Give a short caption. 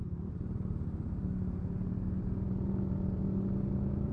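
Yamaha Scorpio's 225 cc single-cylinder four-stroke engine running while under way, heard from the saddle. Its note rises and falls several times with the throttle, over a steady road rumble.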